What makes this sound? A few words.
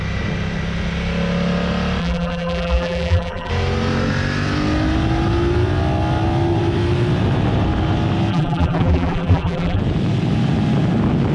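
motorcycle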